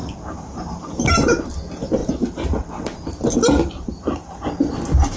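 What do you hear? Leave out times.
A dog gnawing and mouthing a plastic 'babbler' toy ball that squeaks when bitten, with soft knocks and scuffs.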